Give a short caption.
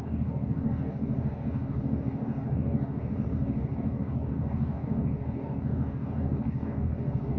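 Diesel passenger train running at speed, heard from inside the carriage: a steady engine drone with a constant low hum over continuous rumble.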